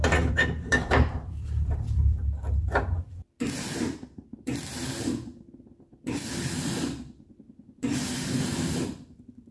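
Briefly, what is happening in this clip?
Clinks and knocks of a sheet-steel reinforcement plate being fitted against a car's strut tower.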